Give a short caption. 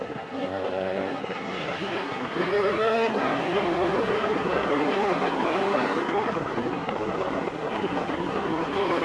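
Onboard sound of a 250cc VM twin-cylinder two-stroke superkart engine at racing speed.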